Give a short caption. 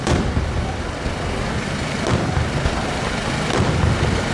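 Bruscella Fireworks aerial shells bursting overhead.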